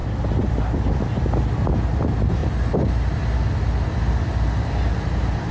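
Wind buffeting the microphone on the deck of a moving ferry, over a steady low rumble from the boat, with gusts coming in uneven bursts during the first half.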